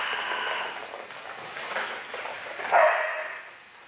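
Dog barking in a large echoing hall, with one loud bark about three seconds in.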